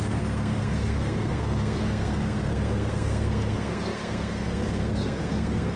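The Costa Atlantica cruise ship passing, its machinery giving a steady low rumble with a constant deep hum.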